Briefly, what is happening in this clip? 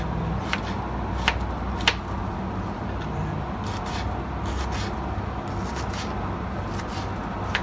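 Kitchen knife chopping a red onion on a plastic cutting board: irregular sharp taps of the blade against the board, with soft slicing scrapes between, over a steady background noise.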